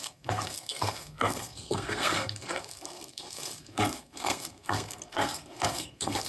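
Spoon stirring thick dough in a bowl, knocking against the bowl in irregular strokes about two a second.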